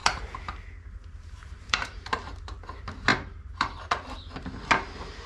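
Irregular light clicks and taps of metal parts being handled: the removed aluminium engine side cover of a Honda CRF450 and its fittings knocking together, a dozen or so scattered short knocks.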